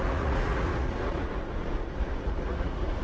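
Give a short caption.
Motorcycle riding noise: steady wind buffeting on the microphone over the bike's engine and road noise.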